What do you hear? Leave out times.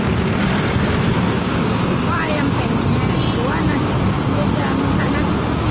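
Steady road traffic noise heard from a moving scooter in city traffic, with faint indistinct voices talking.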